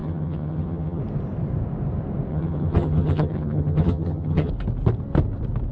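Wind buffeting the microphone as a steady low rumble. From about two and a half seconds in, an irregular run of about a dozen sharp knocks and clicks.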